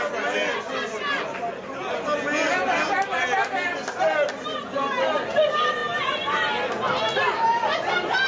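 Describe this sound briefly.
Spectators' voices talking and shouting over one another in a dense, continuous babble.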